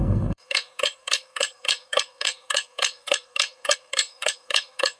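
Clock ticking at an even pace, about three and a half ticks a second, starting about half a second in.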